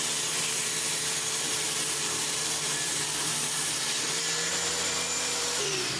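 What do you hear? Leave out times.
Ryobi circular saw, mounted under a homemade table-saw top, running at full speed as a board is fed through the blade.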